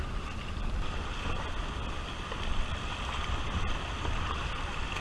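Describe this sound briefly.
Fast, shallow river water rushing and splashing around a whitewater kayak running a gravel riffle, with paddle strokes dipping into the water in irregular swells. A low rumble sits underneath.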